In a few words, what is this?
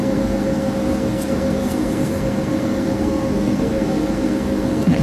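room hum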